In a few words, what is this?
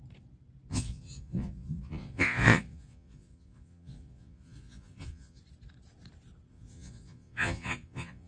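metal parts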